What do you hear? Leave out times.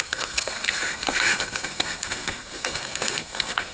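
Irregular plastic clicks and knocks as the top cover of a plastic electric airsoft rifle is pulled back and worked loose to open the battery compartment.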